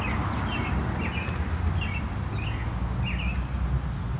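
A bird chirping: short repeated notes about twice a second, stopping a little before the end, over a steady low outdoor rumble.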